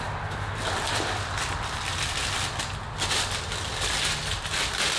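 Clear plastic bag crinkling and rustling as a carburetor is unwrapped by hand, in irregular crackles with the loudest burst near the end.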